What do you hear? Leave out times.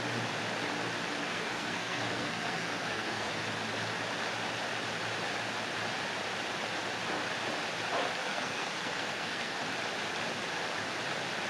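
Several pond fountain jets spraying up and falling back onto the water surface, a steady splashing of water without pauses.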